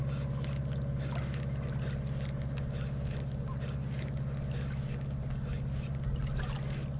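Steady low engine drone with a constant pitch, with faint scattered light clicks over it.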